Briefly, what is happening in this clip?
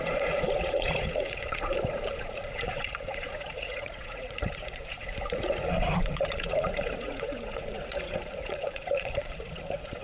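Underwater sound heard through a camera's waterproof housing during snorkeling: muffled rushing and sloshing of water with scattered clicks and crackles.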